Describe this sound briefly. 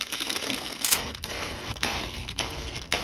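Corded electric drill turning a long earth auger into lawn soil, its motor whine wavering under load.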